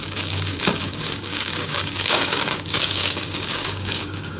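Clear plastic card sleeve crinkling and crackling as it is handled and a greeting card is pulled out of it, in a run of small crackles with one louder crackle a little past two seconds in.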